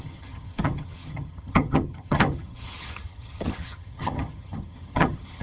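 Irregular clunks and knocks of gear and the canopy hatch being handled at the back of a pickup truck, about five in all, the loudest shortly before the end.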